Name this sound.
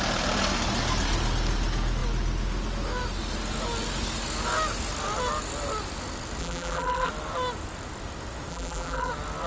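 goose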